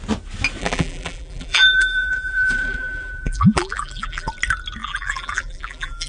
Uncorking a bottle, pouring in a glass, manipulating a glass, man drinking while making noise, pouring
bottle, corkswrew, dink, fill, glass, mouth-noises, pour, pouring, water